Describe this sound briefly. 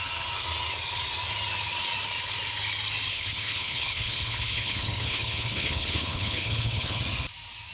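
1/10-scale RC crawler's electric motor and gearbox whirring as it drives, over a steady high hiss.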